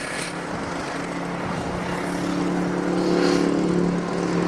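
An aircraft's engine drone, steady in pitch and growing gradually louder as it approaches.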